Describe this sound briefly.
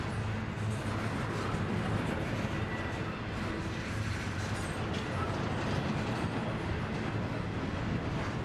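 Double-stack intermodal container well cars rolling slowly past, their steel wheels rumbling steadily and clicking over the rail joints.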